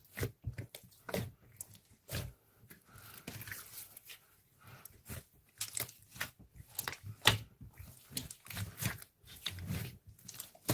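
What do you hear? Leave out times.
Slime with foam beads being kneaded, squeezed and folded by hand in a glass dish: irregular sticky crackles, squelches and small pops, some louder than others.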